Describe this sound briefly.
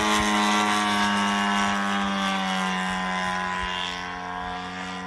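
Fokker aircraft's engine and propeller running overhead.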